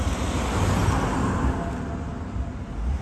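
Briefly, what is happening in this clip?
Cars on a street: one drives past.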